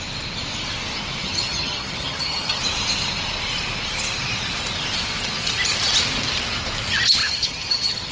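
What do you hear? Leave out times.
A flock of small birds calling, many short high chirps overlapping over a steady background hiss, with a few louder sharp calls standing out.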